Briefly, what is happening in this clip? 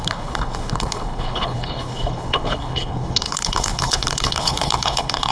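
Aerosol can of Flex Seal liquid rubber sealant spraying, hissing and spitting in quick crackling runs.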